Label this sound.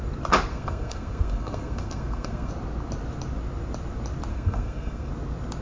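computer mouse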